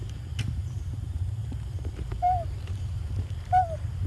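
Two short animal calls, each a brief clear note falling slightly in pitch, the second a little longer, over a steady low rumble.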